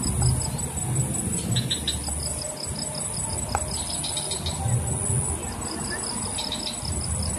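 Insects chirping outdoors: fast, high-pitched pulsed trills that come in short runs every couple of seconds, over a steady thin high whine and a low, uneven rumble.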